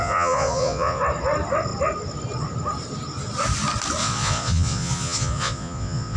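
A quick run of about nine short animal calls, roughly four a second, over about two seconds, then a few quiet clicks.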